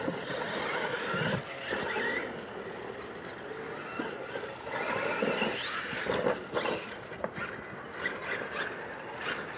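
Losi LMT radio-controlled monster trucks racing off the start on dirt: electric motor and drivetrain whine with tyres churning dirt, climbing in pitch as they accelerate. Sharp knocks from landings off the jumps follow in the second half.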